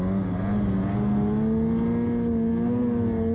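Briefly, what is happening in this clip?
Ski-Doo Freeride's 850 E-TEC two-stroke twin revving up and down over and over as the snowmobile is blipped and wheelied through deep powder.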